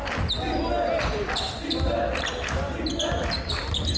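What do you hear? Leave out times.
A basketball bouncing on a hardwood gym floor, with voices over it.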